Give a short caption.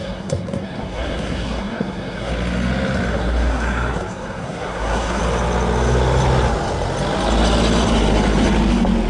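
Off-road SUV engines running at low speed as the vehicles crawl along a rough dirt track, with a few sharp knocks.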